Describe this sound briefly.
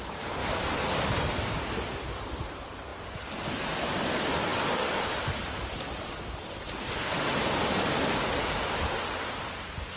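Lake waves breaking over fallen trees and washing up a sandy beach.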